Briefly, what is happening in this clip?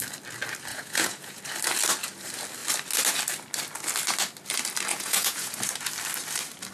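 A taped black plastic mailer being handled and torn open, with plastic crinkling and tearing in irregular bursts and bubble wrap rustling as the wrap is pulled back. A few sharp knocks stand out.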